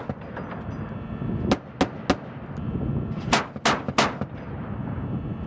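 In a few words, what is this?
gunfire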